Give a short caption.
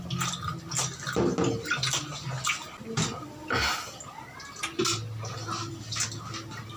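Close-miked eating sounds: chewing, lip-smacking and the small wet clicks of fingers pulling apart fried chicken, a steady run of quick clicks and smacks.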